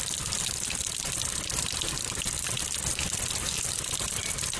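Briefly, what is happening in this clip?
Steady soaking rain, a dense patter of drops, with runoff pouring from a metal scupper in a stone wall and splashing onto rocks below.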